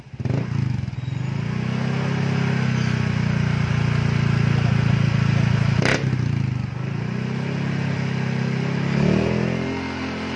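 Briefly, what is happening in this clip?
Honda ADV scooter's single-cylinder engine revved through a custom slip-on exhaust made from a Honda CB150 muffler.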